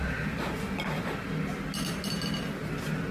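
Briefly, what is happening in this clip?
A few light clinks and taps of a kitchen knife and dishes against a ceramic plate.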